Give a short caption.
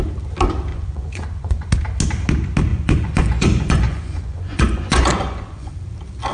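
Sharp metal clicks and taps from a universal puller working the old axle oil seal out of a Toyota solid front axle knuckle.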